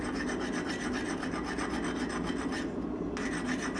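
A piece of broken grinding wheel scraped back and forth over hardened steel in quick, even strokes, scouring off scale so the temper colours can be seen. The strokes pause briefly about three seconds in. A steady low hum runs underneath.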